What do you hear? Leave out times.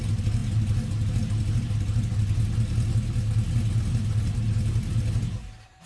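Trailblazer SS's LS2 V8, fitted with a Texas Speed 224R camshaft, running steadily through its dual exhaust.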